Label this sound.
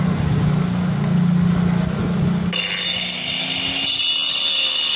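angle grinder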